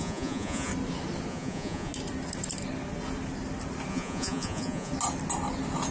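Small steel spoon clinking against tiny stainless-steel spice cups and a lidded spice box: a scattering of light, sharp metallic clicks, more frequent from about the middle on, over a faint steady low hum.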